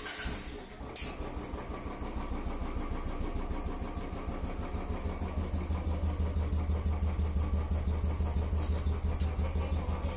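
Royal Enfield Classic 350 single-cylinder engine electric-started, cranking briefly and catching within about a second, then idling with an even exhaust thump of about six beats a second through its stock silencer.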